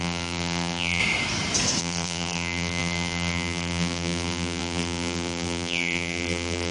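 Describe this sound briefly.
Outdoor ambience with a steady low hum and four short, high calls that fall in pitch.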